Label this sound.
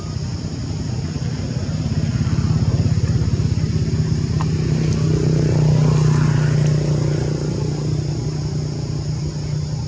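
vehicle engine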